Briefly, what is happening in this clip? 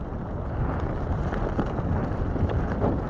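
Wind buffeting an action camera's microphone over the rumble of an all-terrain electric skateboard's pneumatic tyres rolling on wet dirt and gravel, with a few small ticks of grit.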